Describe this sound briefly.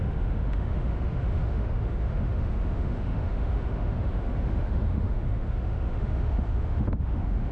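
Steady running noise of a vehicle driving along a wet sand beach: engine and tyre rumble mixed with wind.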